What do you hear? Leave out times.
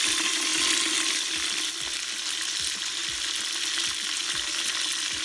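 Fresh mint leaves sizzling and crackling in hot oil in an aluminium pot.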